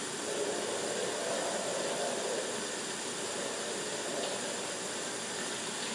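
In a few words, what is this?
wind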